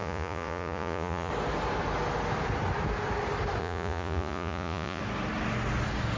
Sound effects > Vehicles
Sun Dec 21 2025 (22)
highway, truck